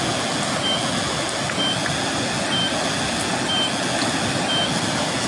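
Steady rushing of river water, with a short high beep repeating about once a second.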